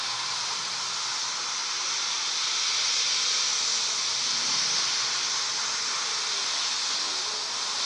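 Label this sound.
steam locomotive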